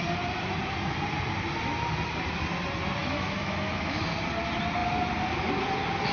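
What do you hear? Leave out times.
Electric suburban train running through the station, its traction motors giving a thin whine that slowly rises in pitch over the steady rumble of wheels on rail.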